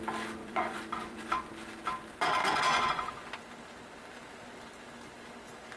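A spatula scraping and knocking against a nonstick frying pan as fried rice is stirred, in a few light strokes and then one loud scraping clatter about two and a half seconds in. It is quiet after that.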